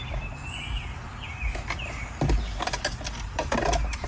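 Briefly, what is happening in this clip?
Scattered sharp clicks and snips of hand wire strippers cutting and stripping electrical cable wires, with the rustle of the wires being handled, over a steady low rumble.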